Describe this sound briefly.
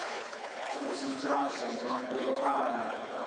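Men's voices calling out in an echoing gymnasium.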